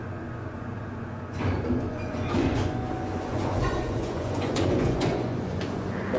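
A KONE roped-hydraulic elevator's sliding doors running, with several clunks and knocks. Near the end a steady whine sets in and the sound grows louder as the hydraulic pump starts the car moving.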